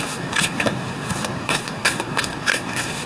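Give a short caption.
A deck of Osho Zen tarot cards being hand-shuffled: a faint, irregular string of short card clicks and slides.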